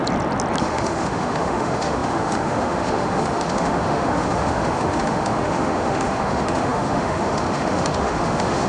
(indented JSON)
{
  "title": "Whitby, UK - waterfall ette ...",
  "date": "2014-06-26 10:25:00",
  "description": "Water running over small ledge into rock pool ... under Whitby East Cliffs ... open lavalier mics on mini tripod ... bird calls from ... herring gull ... fulmar ...",
  "latitude": "54.49",
  "longitude": "-0.61",
  "altitude": "1",
  "timezone": "Europe/Berlin"
}